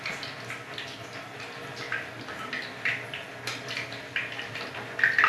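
Hot frying oil in an iron kadai crackling quietly with scattered small spits and pops, left on the flame after the fried potatoes were lifted out, over a low steady hum.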